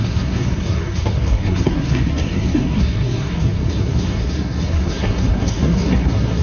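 Freight train of railroad tank cars rolling past over a road crossing. There is a steady rumble of steel wheels on rail, broken by irregular clicks and clanks.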